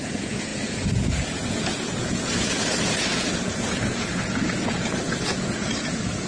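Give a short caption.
Handling noise from a handheld camera.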